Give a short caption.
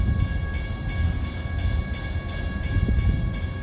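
NJ Transit Hudson-Bergen light rail car approaching and pulling into the platform with a low, uneven rumble.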